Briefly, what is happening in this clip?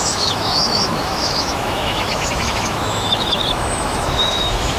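Outdoor ambience: small birds chirping and trilling over a steady background hiss.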